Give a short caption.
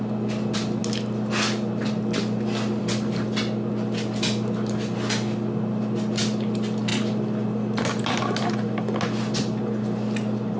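Scattered sharp clicks and cracks of a cooked lobster's shell being broken and picked apart by hand with a shell cracker, over a steady low hum.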